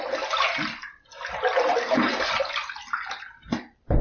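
Water splashing as shaving lather is rinsed off the face with the hands, in two spells, a short one and then a longer one of about two seconds. A brief low thump comes near the end.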